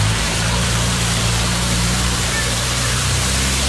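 Longtail boat engine running steadily under way, its note shifting slightly under half a second in, over the rush of water and wind past the hull.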